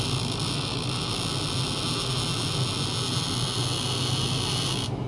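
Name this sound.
electric toothbrush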